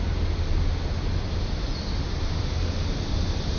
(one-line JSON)
{"title": "港口路, Toucheng Township - next to the parking lot", "date": "2014-07-07 12:02:00", "description": "next to the parking lot, Cicadas sound, Birdsong, Very hot weather, Traffic Sound", "latitude": "24.88", "longitude": "121.84", "altitude": "5", "timezone": "Asia/Taipei"}